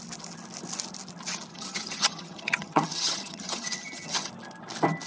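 Thin plastic packaging crinkling and tearing in irregular crackles: a small sachet torn open, then the plastic film wrapper of a triangle kimbap being pulled apart.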